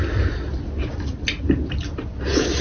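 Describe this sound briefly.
Close-up eating sounds: chewing, with many short mouth clicks and the crunch of raw vegetables such as cucumber and onion.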